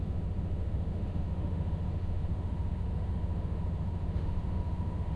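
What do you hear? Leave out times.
Cabin noise of a KTR700 diesel railcar under way: a steady low engine drone and the rumble of the wheels on the track.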